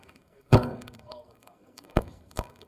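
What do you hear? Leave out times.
A faulty wireless microphone producing sharp thuds and knocks.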